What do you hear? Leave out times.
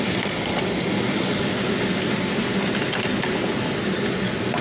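A steady mechanical hum with hiss.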